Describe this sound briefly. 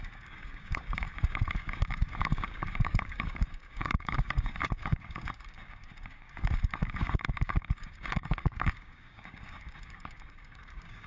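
Mountain bike descending a rocky trail: tyres crunching over loose stones, with rapid, irregular clattering and knocks from the frame, chain and suspension as it hits rocks, and wind rushing over the helmet-mounted microphone.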